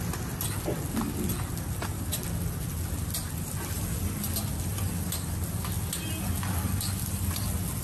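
Parottas sizzling on a large flat iron griddle, with the sharp clicks and scrapes of a metal spatula as they are turned, over a steady low hum.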